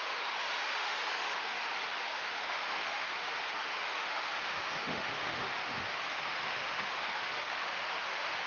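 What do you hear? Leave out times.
Rain falling on the fabric of a Cravo retractable greenhouse roof, a steady hiss heard from underneath.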